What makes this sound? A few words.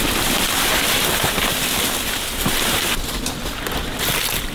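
footsteps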